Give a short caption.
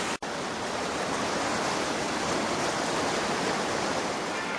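Shallow river rushing over limestone ledges and rapids, a steady full rushing noise.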